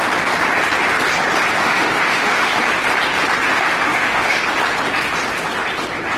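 Audience applauding: many hands clapping at once in a dense, steady run that starts to die away near the end.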